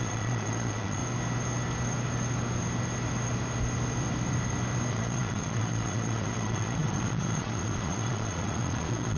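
Steady chorus of night insects, an unbroken high-pitched drone, over a constant low hum and faint hiss.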